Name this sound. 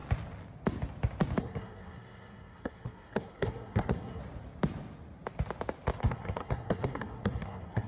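fireworks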